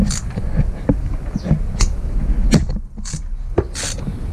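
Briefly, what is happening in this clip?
Hand ratchet and metal tools clicking and clinking in irregular bursts as bolts on a motorcycle's front fork are worked loose.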